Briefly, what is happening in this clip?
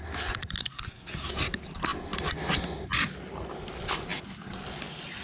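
Footsteps on sand and shell grit, mixed with sharp knocks and scrapes from the body-worn camera being handled.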